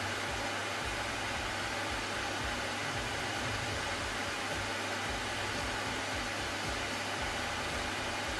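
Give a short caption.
Numatic Henry tub vacuum cleaner running steadily: an even, unchanging rush of motor and suction noise.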